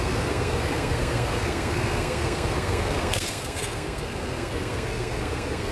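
Steady machinery noise in a glass-tempering shop: a low hum under a constant rushing hiss, with a brief cluster of clicks about three seconds in.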